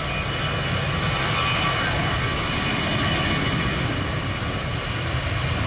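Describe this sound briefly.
Jet airliner's turbofan engines spooling up.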